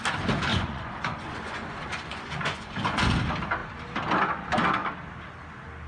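Tracked excavator tearing into a house: a string of cracks, splintering and crashing debris, the loudest crash about two and a half seconds in and another burst a second or so later, over the machine's engine running steadily.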